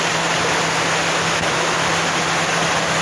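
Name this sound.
running water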